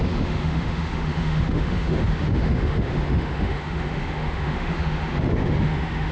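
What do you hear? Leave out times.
Ferry's engines running with a steady low drone, mixed with wind buffeting the microphone.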